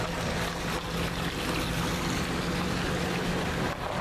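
Vehicle engine running with a steady low hum as it drives slowly, with wind noise on a microphone held out of the window.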